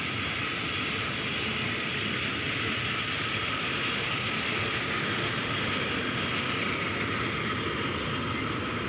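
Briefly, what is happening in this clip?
Freight train of tank wagons rolling past at close range: steady, unbroken noise of wagon wheels running on the rails.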